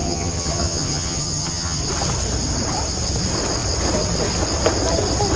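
Steady, high-pitched drone of insects chirring in the forest, with a short click about four and a half seconds in.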